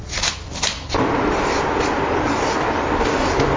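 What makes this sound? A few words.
clicks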